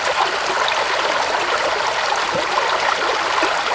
Zhonggua River, 埔里鎮成功里 - the stream
Cicadas cries, In the stream
Zoom H2n MS+XY
Nantou County, Taiwan, 15 September 2016